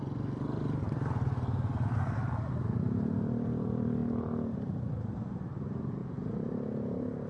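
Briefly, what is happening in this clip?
Street traffic with motorcycles passing close by, engines swelling and changing pitch as each goes past.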